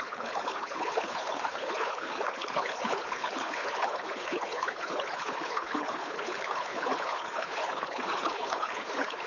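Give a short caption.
River water flowing: a steady rushing babble that keeps an even level throughout, with no deep rumble underneath.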